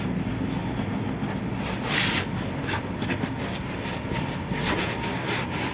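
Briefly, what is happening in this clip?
Packaging being handled: a grey LDPE foam sheet and a black protective bag rustling and scraping as they are lifted out of a laptop box, in short strokes over a steady background hum.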